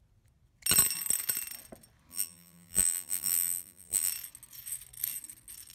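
Round 8 mm pale green gemstone beads dropping off their strand into a small glazed ceramic dish. They click and rattle against the dish and against each other, with a high ringing from the dish. The clicking starts about half a second in and runs on in irregular clusters as the loose beads are pushed around the dish.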